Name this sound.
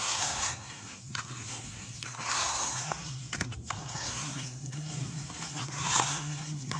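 wet sand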